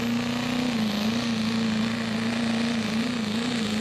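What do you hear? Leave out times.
Pro street diesel pickup truck's engine running hard under load while pulling a weight-transfer sled.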